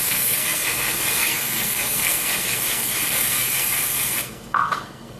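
Aerosol spray can held down in one continuous hiss, misting spray onto the face, cutting off sharply about four and a half seconds in.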